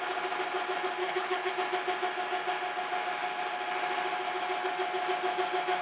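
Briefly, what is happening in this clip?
GSP radial drill's arm-lift motor and gearing running: a steady, high machine whine with a quick, even flutter, as the arm is raised on the repaired lift gear.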